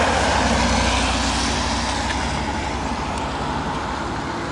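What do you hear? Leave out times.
A car passing on the road.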